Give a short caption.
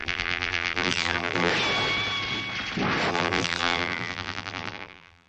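Rapid automatic gunfire in long runs, the rounds punching through wooden planks.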